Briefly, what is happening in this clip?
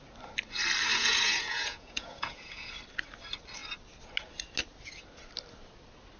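Close handling of fishing tackle.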